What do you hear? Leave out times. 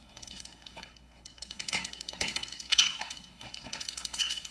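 Small plastic gears of a Downspin game unit clicking as a key is turned through them: a steady run of irregular light plastic clicks and ticks, with a few brief high pings.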